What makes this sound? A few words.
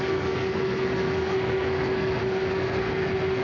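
vehicle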